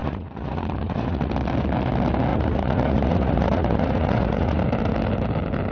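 Rocket engine firing: a loud rushing rumble that dips briefly under half a second in, then holds steady and starts to fade near the end.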